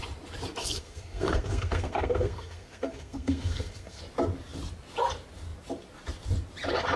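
A cloth in a gloved hand scrubbing inside the rubber door gasket of a Samsung front-loading washer, in irregular rubbing strokes, clearing out the built-up grime packed in the gasket fold.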